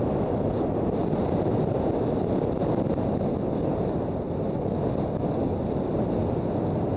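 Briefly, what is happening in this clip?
Steady wind rush on the microphone of a Honda CB400 Super Bold'or being ridden at speed, with the motorcycle's engine running underneath.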